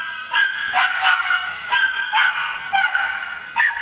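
A dog barking over and over as it runs an agility course, about two sharp barks a second, each sweeping up in pitch at its start.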